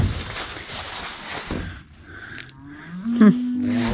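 Plastic shopping bags and garbage bags rustling as items are rummaged out of them. Near the end comes a loud, drawn-out low call that rises in pitch and then holds steady.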